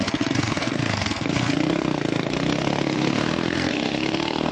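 Motorcycle engine pulsing at low revs, then accelerating with a steadily rising pitch, with a brief dip about four seconds in before it climbs again.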